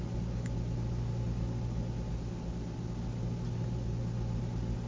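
Steady low electrical-sounding hum with faint background noise and no other distinct events.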